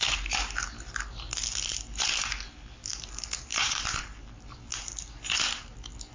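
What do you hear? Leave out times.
Hands crushing and squeezing a watermelon-shaped clay model.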